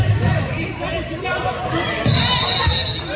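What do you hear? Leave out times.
A basketball bouncing on a gym's hardwood floor, with players and spectators talking and calling out, echoing in a large hall.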